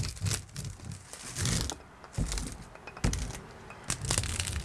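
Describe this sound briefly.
Dry woven lauhala (bacbac) matting crackling and rustling as it is pressed up against the ceiling, with several sharp snaps from an electric T50 staple gun driving staples through it.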